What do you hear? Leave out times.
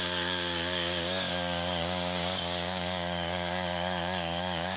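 Ching Yee CY80 5 HP power tiller's small engine running steadily under load as its rotary tines churn the soil, the pitch wavering slightly as the load changes.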